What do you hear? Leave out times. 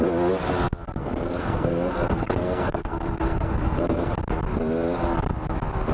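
Single-cylinder engine of a Husaberg 250 two-stroke supermoto being ridden, its pitch rising and falling repeatedly as the throttle is worked.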